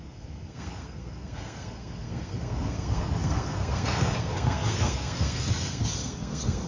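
C11 steam locomotive and its train rolling slowly past along a station platform. A deep rumble and rail clatter grow louder as the engine draws level, peaking about three and a half to five and a half seconds in, with a burst of high hiss as it passes.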